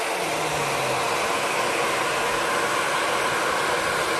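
Steady hiss of steam from a steam locomotive, heard from its tender behind the cab.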